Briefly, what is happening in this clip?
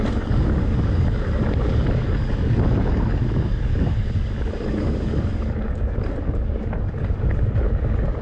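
Mountain bike riding a dirt single-track trail: a steady rumble of wind on the microphone and tyres on the ground, with scattered knocks from the bike over the terrain.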